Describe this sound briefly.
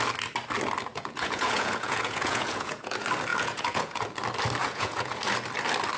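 Hollow plastic toy fruit and vegetable pieces knocking and clattering against each other in a cardboard box as hands rummage through them.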